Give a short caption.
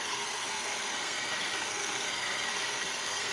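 A handheld electric heat gun runs steadily, its fan blowing with a high whine.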